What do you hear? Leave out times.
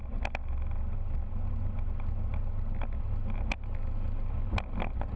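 Ride noise from a GoPro on a scooter's handlebar mount while riding: the steady low rumble of the scooter's engine mixed with wind on the microphone. A few sharp knocks come from the shaky camera mount.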